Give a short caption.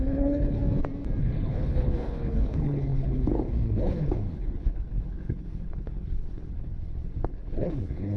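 2018 BMW S1000RR's inline-four engine revving up and down in stop-and-go riding. Several runs of revs rise and fall, and it settles back to a low idle between them.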